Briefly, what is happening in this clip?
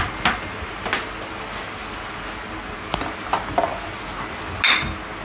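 Light, scattered knocks and clinks from handling things at a kitchen counter.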